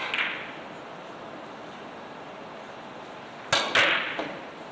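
A three-cushion carom billiards shot. The cue strikes the cue ball just after the start, and about three and a half seconds later two sharp clicks come close together as the balls collide.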